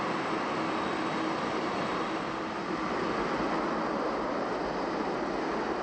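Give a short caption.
Boeing 747-400's four General Electric CF6-80C2 turbofans running at taxi power as the jumbo jet passes close by: a loud, steady jet roar and whine.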